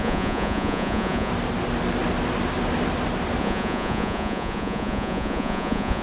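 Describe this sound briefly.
Haryanto HR-024 intercity bus idling close by: a steady diesel engine hum under a wash of noise.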